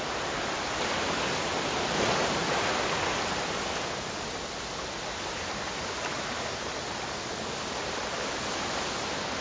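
Steady rushing of strong wind and rough sea on the deck of a container ship at sea.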